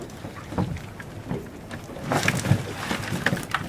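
Irregular taps and slaps of live menhaden (pogies) flopping on a boat deck and against a bucket as a cast net full of them is shaken out over it, busiest in the second half.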